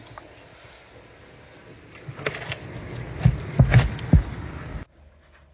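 Outdoor background noise with a string of knocks and low thumps that grows busier and louder past the middle, three heavy thumps close together the loudest. It then cuts off suddenly to near silence about five seconds in.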